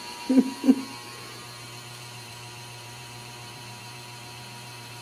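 A steady electrical hum. It starts after two short vocal sounds about half a second and half a second in.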